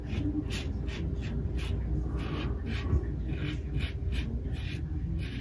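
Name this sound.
safety razor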